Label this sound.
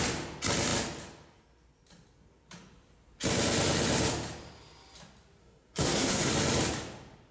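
impact wrench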